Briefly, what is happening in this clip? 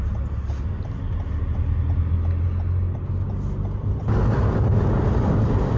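Cabin noise of a Toyota Camry on the move.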